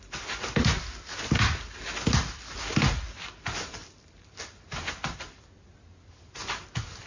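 Several dull thumps in a small room, about three-quarters of a second apart, then a few fainter scattered knocks.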